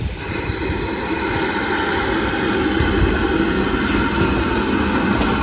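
GWR small prairie 2-6-2 tank steam locomotive approaching with a train: a steady hiss of steam over a low rumble, growing louder from about half a second in.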